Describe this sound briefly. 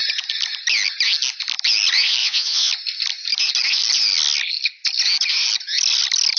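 Swiftlet lure call (suara tarik walet): a dense, continuous chorus of rapid, high twittering chirps from many swiftlets, a recording played at a swiftlet house to draw the birds in to roost at dusk.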